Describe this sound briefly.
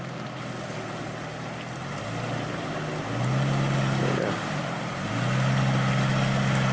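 1998 Jeep Cherokee XJ's engine revving up and falling back again and again as it crawls through deep wet mud, with a steady rush of tyres churning mud and water.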